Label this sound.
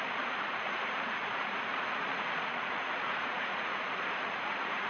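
stream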